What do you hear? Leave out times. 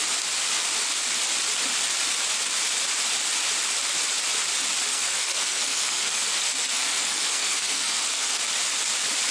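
Mandara Falls, a narrow waterfall cascading down a steep rock face, giving a steady, unbroken hissing rush of falling water.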